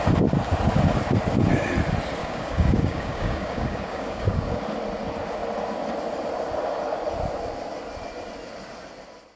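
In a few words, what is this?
train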